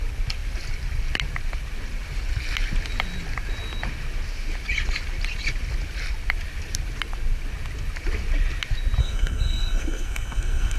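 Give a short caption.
Wind and sea noise on an open boat: a steady low rumble with choppy water, broken by scattered sharp clicks and knocks.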